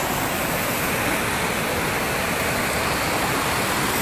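Muddy floodwater of a swollen river rushing by, a steady, even noise.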